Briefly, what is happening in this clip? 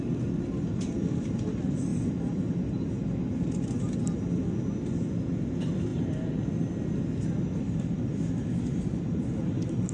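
Steady rush of airliner cabin noise from the engines and airflow during the descent to landing.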